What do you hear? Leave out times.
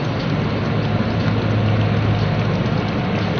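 Curry gravy sizzling in a kadai on the stove: an even, steady hiss over a low hum.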